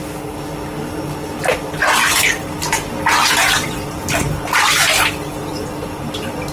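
Water splashing in a bathtub as a puppy is washed: three short splashes about a second apart, with a small knock just before the first.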